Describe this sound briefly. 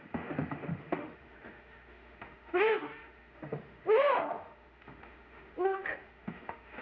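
A fistfight on an old film soundtrack.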